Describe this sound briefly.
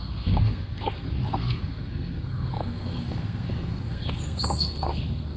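A dog chewing and gnawing a raw goat's neck: irregular wet crunches and clicks of teeth on meat and bone.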